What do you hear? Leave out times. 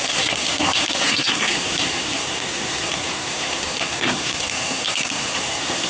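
Slices of black pudding frying in a pan.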